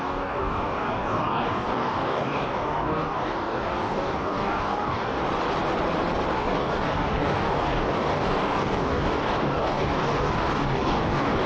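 Suzuki 1200 Bandit's inline-four engine rising in pitch as the motorcycle accelerates away, with wind rushing over the microphone that grows louder as speed builds.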